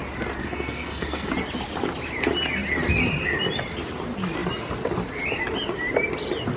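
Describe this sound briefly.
Small birds chirping and singing throughout, with a few sharp knocks and clicks scattered among them.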